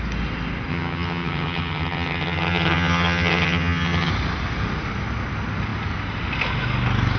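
City road traffic, with cars and auto-rickshaws passing close by. It is a steady noise of engines and tyres that swells as vehicles go past, about two and a half seconds in and again near the end.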